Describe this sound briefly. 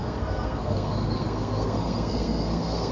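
Birds chirping over a steady low outdoor rumble.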